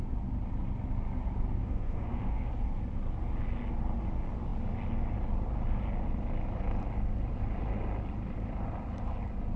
Lake Biwa Shoreline, Kusatsu-shi, Shiga-ken, Japan - Helicopters
Soundscape dominated by three helicopters circling overhead and to the southwest of the Lake Biwa shoreline in Kusatsu. The helicopters appeared to be assisting in a police investigation. Audio was captured by a Sony PCM-M10 recorder and two Micbooster Clippy omnidirectional mics attached to a bicycle handelbar bag for a quasi-binaural sound image.